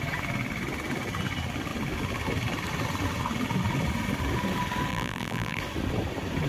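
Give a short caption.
Steady road and engine noise from a moving vehicle.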